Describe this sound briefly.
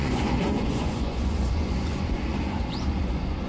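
Car cabin noise while stopped in traffic: a steady low engine and road rumble.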